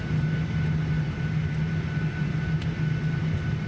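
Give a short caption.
Steady cabin noise inside a Boeing 737-800 on the ground before takeoff: a constant low hum with a thin steady whine above it and an even rush of air.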